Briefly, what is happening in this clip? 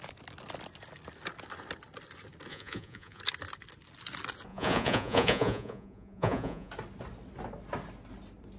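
Plastic bread bag and grocery bags crinkling as they are gathered up by hand.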